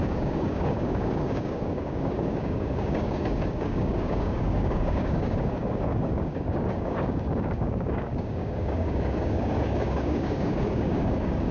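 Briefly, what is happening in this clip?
Freight train of covered hoppers and tank cars rolling past at close range: a loud, steady rumble and rattle of steel wheels on the rails, with scattered clicks.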